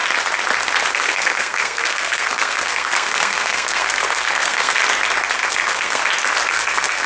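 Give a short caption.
Audience applauding, a steady, unbroken mass of clapping.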